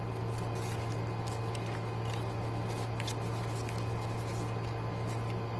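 Steady low hum, with faint small clicks and rustles of paper being handled.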